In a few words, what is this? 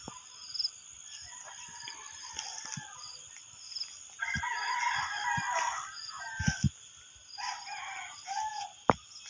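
rooster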